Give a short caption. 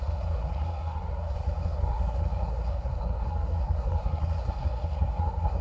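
Engines of a catamaran cruiser running steadily under way: a constant low drone with a steady hum above it.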